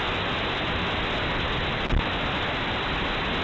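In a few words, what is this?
recorder noise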